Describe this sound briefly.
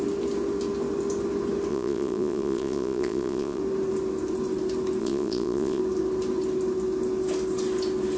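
Panko-breaded fish fillet frying in hot oil in a skillet.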